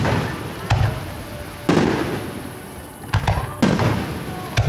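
Aerial fireworks shells bursting: about seven sharp bangs, roughly a second apart at first and then in a quick cluster past the three-second mark, each followed by a rumbling echo that dies away.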